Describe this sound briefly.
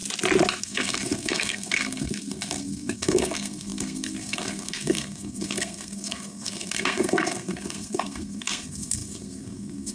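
Pressed gym chalk balls being squeezed and crushed by hand, crunching and crumbling into powder in irregular crackly bursts, over a faint steady hum.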